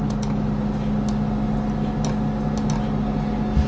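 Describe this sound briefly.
Scattered computer keyboard keystrokes and mouse clicks, a dozen or so at irregular intervals, over a steady low electrical hum.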